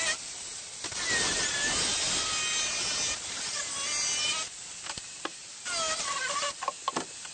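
Angle grinder cutting through fibreglass in several spells, its motor whine dipping in pitch as the disc bites and picking up again between cuts. There is a short pause about four and a half seconds in, and a few sharp clicks shortly before the end.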